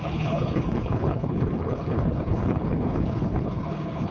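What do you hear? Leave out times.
Passenger boat's engine running with a steady low hum, mixed with wind buffeting the microphone on the open deck.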